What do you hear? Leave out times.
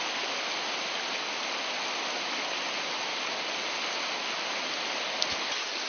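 Steady rush of river water pouring over a low weir and running through the rapids below it.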